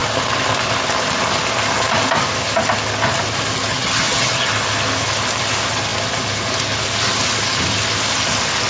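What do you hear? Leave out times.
Onion and tomato sauce sizzling steadily in a granite-coated pan while a plastic spatula stirs spices through it.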